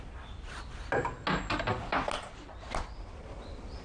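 Coins tossed into a wooden shrine offering box, clinking and clattering over its slats in a quick run of sharp clicks, with one last click about a second later.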